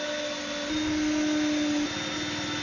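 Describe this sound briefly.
Cordless drill running against the wooden panels of a subwoofer box.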